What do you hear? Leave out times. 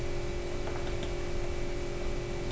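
Computer mouse clicking.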